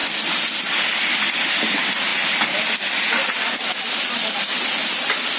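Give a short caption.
Hailstorm with rain: big hailstones and rain pelting concrete and other hard surfaces, a dense steady hiss broken by many sharp clicks of stones striking.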